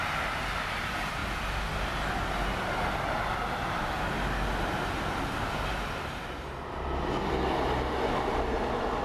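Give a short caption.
Siemens Taurus electric locomotive and its container freight train passing close by: a steady loud rumble of wagons running over the rails, with a ringing metallic tone.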